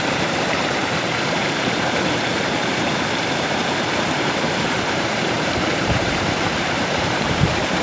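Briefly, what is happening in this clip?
Small woodland waterfall: creek water pouring steadily over a log-and-brush dam and splashing into a rocky pool.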